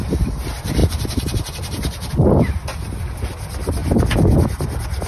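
Wind buffeting a phone microphone outdoors: a crackling low rumble throughout, with two louder gusts about two and four seconds in.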